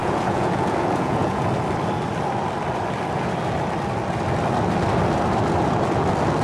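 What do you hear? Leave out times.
Starship's Super Heavy booster lifting off on its 33 Raptor engines.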